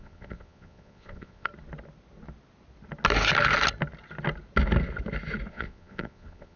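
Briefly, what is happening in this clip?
Footsteps and rustling through dry leaves and undergrowth.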